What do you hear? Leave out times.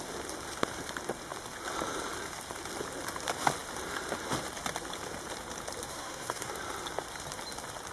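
Light rain pattering on leaves and the ground, with scattered sharp drop ticks.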